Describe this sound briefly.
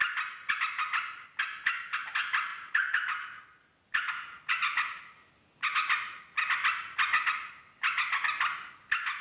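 Yellow-vented bulbul (trucuk) chattering loudly and without let-up.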